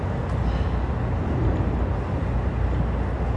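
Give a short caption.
Steady low rumble with a hiss over it: room background noise, broken by a few faint knocks.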